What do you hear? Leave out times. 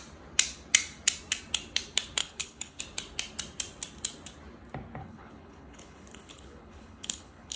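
Shells of grilled chicken eggs tapped to crack them.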